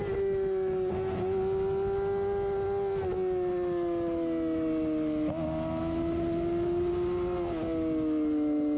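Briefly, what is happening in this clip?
Yamaha YZF-R6's 600 cc inline-four running at high revs through a LeoVince full-system exhaust. The engine note rises and falls steadily, with several brief sharp dips in pitch at gear changes.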